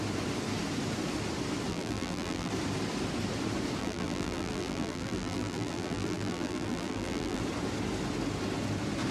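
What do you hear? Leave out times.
Plasser & Theurer PM 1000-URM formation rehabilitation machine running at work: a steady, loud rushing noise with a low hum beneath it and no pauses.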